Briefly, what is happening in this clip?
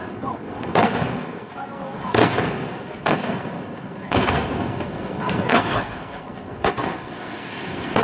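Fireworks display.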